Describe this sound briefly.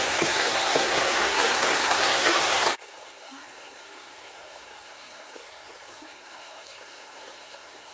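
Waterfall water rushing and splashing over rocks, a steady hiss.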